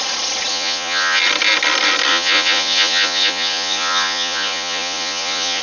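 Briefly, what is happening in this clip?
Outdoor pond ambience.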